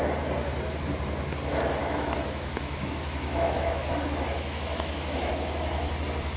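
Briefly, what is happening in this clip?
A steady low hum with a fast, even flutter, like a running electric fan close by, with faint voices murmuring in the room.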